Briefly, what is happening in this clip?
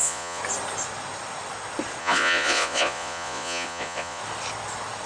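Scattered light metallic clicks and taps, coming in short clusters, as a brake hard line is shaped by hand and fitted at the master cylinder, the tubing and fittings knocking against the metal around them.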